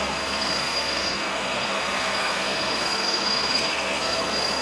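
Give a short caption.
Jet airliners running: a steady jet whine with a constant high tone over a wide hiss.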